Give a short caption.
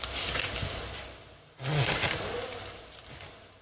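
Hands handling washi tape and planner paper: rustles and light taps as a tape strip is laid and pressed onto the page.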